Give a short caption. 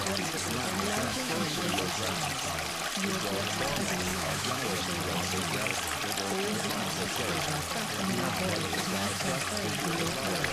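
Steady running water, like a flowing stream, continuing without a break, used as the background sound bed of a subliminal track.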